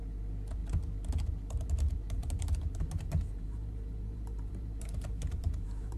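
Computer keyboard typing: runs of quick key clicks, mostly in the first three and a half seconds and a few more about five seconds in, over a steady low hum.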